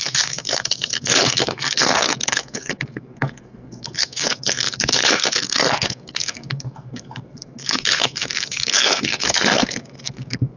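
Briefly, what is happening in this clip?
2019 Bowman Chrome trading-card pack wrappers being torn open one after another with crinkling. Scattered crinkles and clicks of handling come first.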